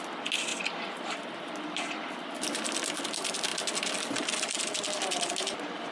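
Hand-twisted peppercorn grinder cracking peppercorns: a fast run of small dry clicks lasting about three seconds, starting a little under halfway through, after a couple of single clicks.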